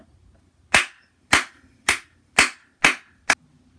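Six sharp bangs about half a second apart, each with a short ringing tail.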